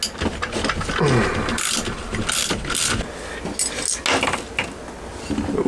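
Ratchet wrench clicking in short runs as fasteners are worked loose on a YD100 bicycle engine, with metal parts clinking.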